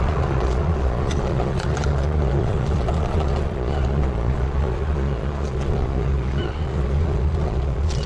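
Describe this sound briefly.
Wind rumble buffeting a GoPro Hero8's microphone while cycling on a road, with a few sharp clicks.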